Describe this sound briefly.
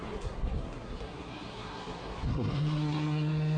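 Knocks and clanks of boots and hands on the steel ladder rungs inside a tower crane's lattice mast during the descent.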